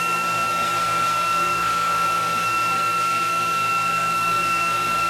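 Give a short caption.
Benchtop DC motor and coupled ReGenX generator running steadily at speed with the generator on load.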